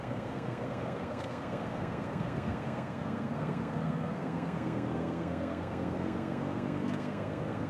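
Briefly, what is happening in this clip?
Wind buffeting the microphone over a steady low rumble.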